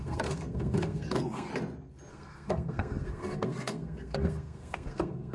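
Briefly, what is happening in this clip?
Caster and its foot-pedal assembly being twisted and fidgeted into the steel base of a Ridgid R4512 table saw: irregular scraping and rubbing of metal on metal, with many sharp knocks and clicks.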